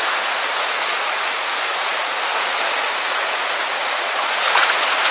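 Rocky river riffle rushing steadily around the wading angler, with a short louder burst near the end.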